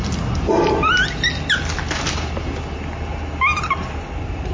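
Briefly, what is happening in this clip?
Baby macaque giving short, high squeaks that rise in pitch.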